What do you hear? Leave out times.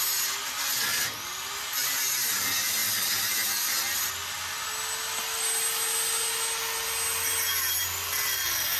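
Mains-powered electric power tool working in repeated passes.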